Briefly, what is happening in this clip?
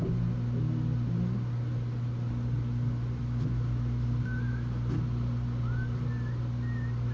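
Steady electric hum of a running floor fan, with occasional faint clicks from handling cabinet hardware.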